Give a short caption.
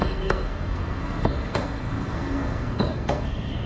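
Steel cleavers chopping beef on wooden log chopping blocks: rapid, irregular knocks throughout.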